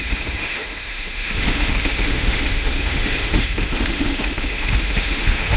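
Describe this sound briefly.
Mountain bike ridden fast down a dirt trail, heard from a camera mounted on the bike: wind rumble on the microphone and tyre noise, with knocks and rattles over roots and rocks, and the rear freehub's ratcheting buzz while coasting.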